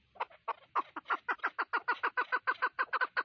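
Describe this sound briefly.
Chukar partridge calling.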